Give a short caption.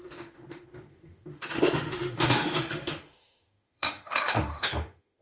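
Kitchenware clattering and clinking.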